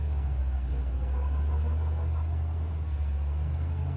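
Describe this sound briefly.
Off-road rock crawler's engine running at low revs on a rock climb, heard from inside the cab as a deep, steady rumble.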